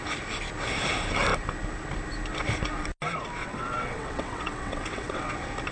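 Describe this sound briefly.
Rough, rasping noise on a handheld camera's microphone aboard a boat at sea.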